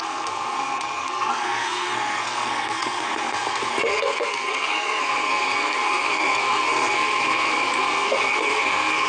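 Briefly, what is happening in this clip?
KitchenAid Artisan stand mixer running with its wire whip through stiff cookie dough as flour is worked in: a steady motor whine with the whisk churning.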